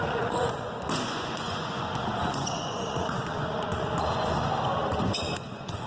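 A basketball bouncing now and then on a hardwood gym floor, with sneakers stepping and shuffling, over steady background noise in a large gym.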